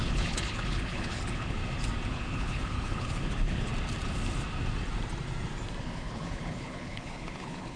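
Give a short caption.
Car driving on a rough gravel dirt road, heard from inside the cabin: a steady rumble of tyres on gravel with many small clicks and rattles.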